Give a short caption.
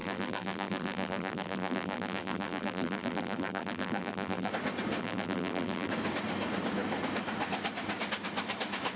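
A steam-hauled passenger train behind BR Standard Class 7 'Britannia' locomotive 70013 running past, its wheels clattering rapidly over the rail joints.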